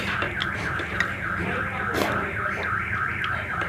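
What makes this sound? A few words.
warbling tone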